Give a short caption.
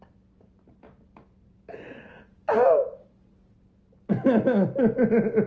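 A man laughing.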